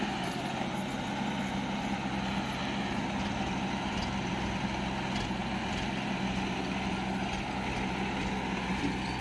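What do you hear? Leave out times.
Swaraj tractor's diesel engine running under load as it hauls a loaded trolley up a sandy slope, its low note shifting several times as the load changes.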